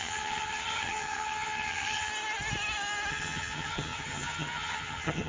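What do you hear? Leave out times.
Small nitro (glow-fuel) engine of an RC truggy run hard, a high-pitched buzzing whine whose pitch keeps rising and falling with the throttle, easing off briefly a few times as the truck turns. The owner considers the engine not yet fully broken in.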